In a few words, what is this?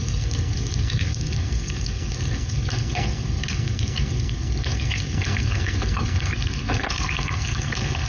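frying oil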